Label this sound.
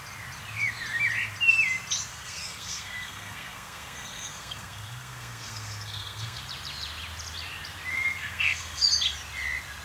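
songbird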